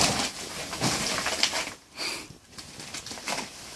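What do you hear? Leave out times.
Ferrets scrabbling and running through a clear ribbed plastic tunnel on carpet: claws scratching and the flexible plastic rustling and crinkling in irregular bursts, loudest in a few spells of busier play.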